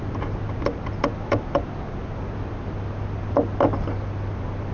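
A barn owl moving about inside its wooden nest box: sharp knocks and taps, four within the first two seconds and two close together about three and a half seconds in, over a steady low hum.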